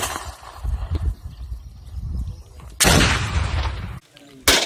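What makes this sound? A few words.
grenade launcher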